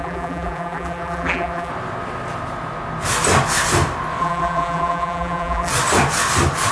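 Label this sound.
robot servos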